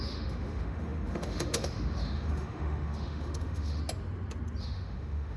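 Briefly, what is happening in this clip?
Hand working on a car headlight's plastic retaining clip and housing: rubbing and handling noise with scattered sharp plastic clicks and creaks.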